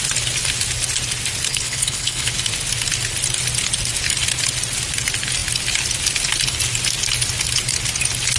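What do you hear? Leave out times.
Falling snow pattering: a dense, steady stream of fine, high ticks and crackle, over a faint steady low hum.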